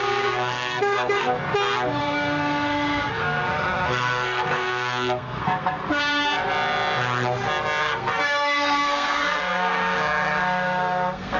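Truck air horns sounding in long, overlapping blasts at several different pitches, the chord changing every second or two, over the running of the passing trucks.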